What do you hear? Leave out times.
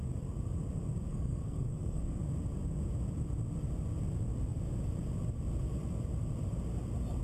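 Cabin noise of a BMW 528i (E39) driven hard on a race track: its 2.8-litre M52B28 straight-six engine together with tyre and road noise, heard from inside the car as a loud, steady low noise.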